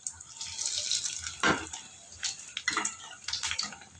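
Semolina batter cakes deep-frying in hot oil: a steady sizzle with irregular crackles and pops, and one louder sharp click about one and a half seconds in.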